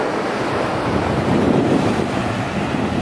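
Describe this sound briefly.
Ocean surf breaking and washing up a sandy beach, with wind buffeting the microphone.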